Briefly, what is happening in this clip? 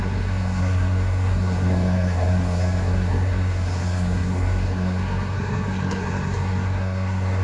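Diesel engines running steadily.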